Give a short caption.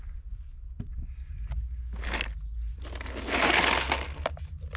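Food being taken out of a cooler.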